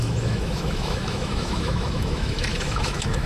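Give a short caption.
Water moving gently around a fishing kayak.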